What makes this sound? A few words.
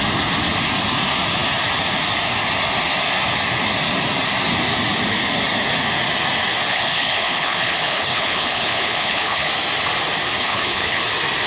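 aircraft engine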